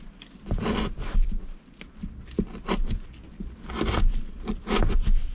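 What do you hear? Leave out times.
Hand work at a car's center console: irregular scraping and rustling as its covering is cut away with a small blade, mixed with small clicks and knocks of plastic parts.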